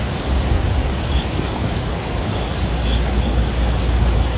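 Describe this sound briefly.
A dog eating soup, with a few short wet lapping and chewing clicks, over a steady high-pitched drone of insects.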